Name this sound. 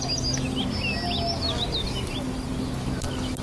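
bird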